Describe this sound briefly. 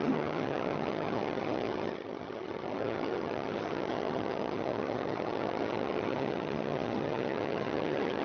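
Ocean surf washing on the beach.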